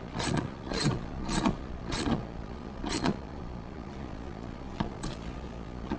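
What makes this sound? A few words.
ratchet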